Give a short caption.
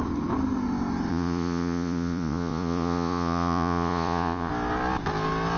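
2017 Aprilia Tuono V4 1100 Factory's V4 engine through an SC Project CR-T exhaust, dropping in pitch as the bike slows.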